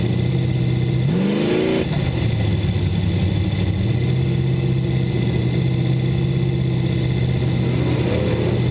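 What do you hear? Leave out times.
Sportmod race car's V8 engine heard from inside the cockpit, running steadily at low revs, with three quick throttle blips.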